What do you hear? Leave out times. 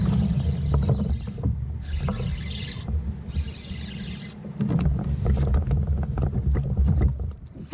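Wind buffeting the microphone.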